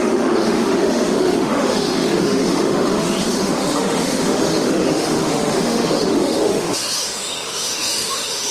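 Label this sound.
monorail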